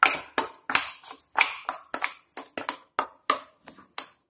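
Metal spoon stirring a thick grated-potato and gram-flour batter in a stainless steel bowl, clicking and scraping against the bowl in quick, uneven strokes, about four a second.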